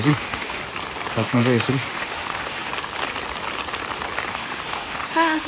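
Steady rushing water noise with brief human voices calling near the start and again about one and a half seconds in.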